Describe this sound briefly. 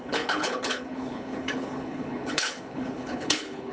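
Round-faced hammer striking 14-gauge sheet steel cold over a chain link held in a vise, sinking the disc into a shallow dish.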